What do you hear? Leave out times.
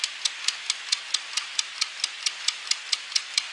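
Mechanical wind-up kitchen timer's clockwork ticking: soft, fast, evenly spaced ticks as it counts down.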